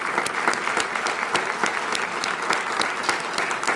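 Audience applauding, with sharper, louder claps close by standing out at about three a second.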